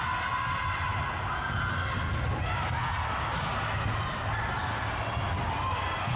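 A ball bouncing on a gym floor, with voices in the hall behind it.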